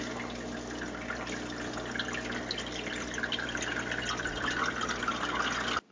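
AeroGarden hydroponic pump running with a steady low hum while water trickles and drips through the cheesecloth-lined growing tray.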